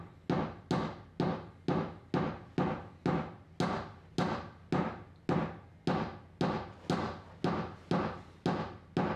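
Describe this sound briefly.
A small hammer knocking on a piece of a wooden airplane kit.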